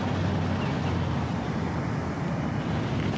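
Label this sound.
bird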